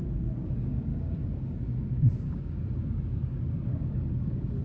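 Steady low background rumble, with one brief knock a little over two seconds in.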